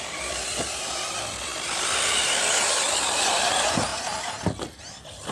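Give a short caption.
Brushless electric 1:8 RC buggies running on a dirt track: a high motor whine and tyre noise that swells and fades as they pass, with several sharp knocks.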